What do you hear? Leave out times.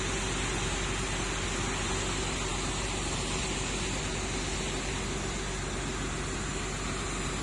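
Hydraulic excavator's diesel engine running steadily at close range, an even, unchanging drone.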